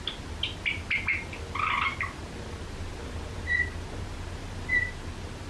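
Java sparrow giving short calls: a quick run of sharp chirps, then a fuller call about one and a half seconds in, followed by two single short notes about a second apart.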